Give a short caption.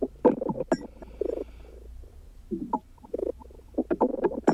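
Soloed percussion group of a minimal tech house track playing: short, mostly dry percussion hits in an uneven rolling pattern, with the automated echo effects just starting to be heard on them.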